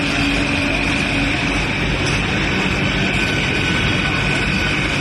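Vande Bharat Express electric train set running on the track: a steady rushing rumble with faint steady high tones over it.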